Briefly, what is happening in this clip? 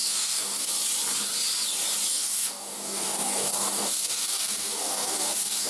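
Numatic Henry HVR200A vacuum cleaner running, a steady motor hum under a high hiss of suction as the floor tool is worked over a hard floor.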